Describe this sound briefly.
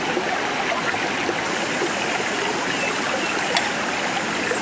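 River water flowing steadily, a continuous rushing stream, with a few faint clicks scattered through it.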